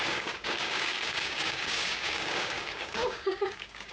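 Plastic poly mailer bags crinkling and rustling as they are handled and gathered into an armful, then a sharp click and a short laugh about three seconds in.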